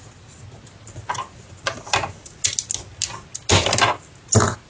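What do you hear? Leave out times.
Hard plastic LEGO parts clicking and clattering as a hand works the model's anchor winch.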